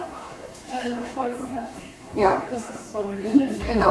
Wewelsfleth, Deutschland - ebbe & flut
gaststätte ebbe & flut, deichreihe 28, 25599 wewelsfleth